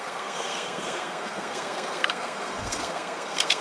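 Steady rush of creek water flowing over rocks, with a few faint clicks near the end as grit and debris are scraped out of a rock crevice.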